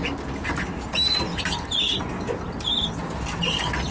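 Young canaries giving a few short, high chirps, spaced out over a few seconds, with faint clicks and rustling from the birds moving about the cage.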